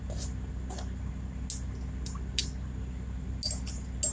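A few light, sharp clicks of glass, roughly a second apart with the loudest near the end: a dropper tapping against glass test tubes in a rack. A faint steady low hum lies under them.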